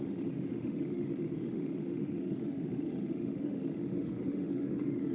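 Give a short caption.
Steady cabin noise of a jet airliner in flight: engine and airflow sound, deep and even throughout, heard from a window seat.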